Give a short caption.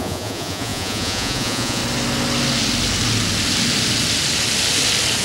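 Mercedes-Benz coach bus driving slowly up.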